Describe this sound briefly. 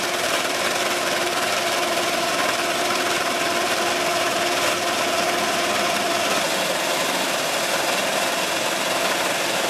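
Homemade electric chainsaw mill running steadily, its electric motor driving the chain as it rips lengthwise through a log.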